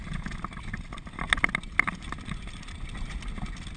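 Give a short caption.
Downhill mountain bike running fast down a dirt trail: wind buffeting the action camera's microphone over a steady rumble of tyres on dirt, with sharp knocks and rattles from the bike over bumps.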